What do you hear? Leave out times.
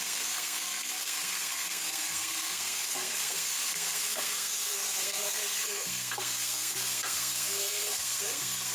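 Raw beef pieces sizzling in hot oil with fried onions in a pot while a spatula stirs them, with scattered clicks and scrapes against the pot.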